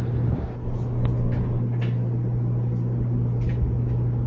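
Steady low hum, with a few faint ticks.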